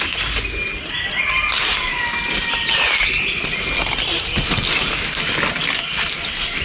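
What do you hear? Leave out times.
Several small birds chirping and calling in the forest.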